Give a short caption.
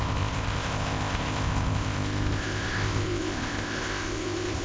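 Racing motorcycle engine at high revs, heard onboard over a steady rush of wind.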